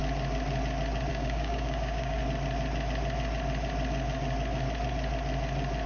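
Warmed-up 347 stroker small-block Ford V8 with a Holley 4160 four-barrel carburetor idling steadily while its idle mixture screws are being fine-tuned.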